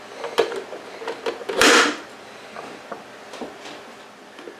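White plastic vegetable chopper handled on a cutting board: a few light plastic clicks, then one solid knock about two seconds in as it is set down, followed by a couple of faint ticks.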